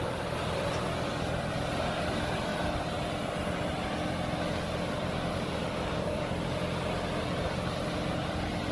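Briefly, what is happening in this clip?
Kubota Neostar B2441 compact tractor's diesel engine running steadily while it drives the PTO-powered fan of a trailed air-blast sprayer, which gives a continuous rush of air as it blows spray mist into the vines.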